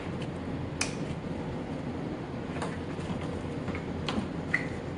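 A few short, sharp clicks and light knocks, the loudest about a second in, from parts being handled as a Yamaha WR250R's fuel tank is fitted back onto the frame, over a steady low hum.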